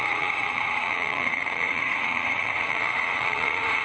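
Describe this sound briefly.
Zip line trolley pulleys running fast along the steel cable.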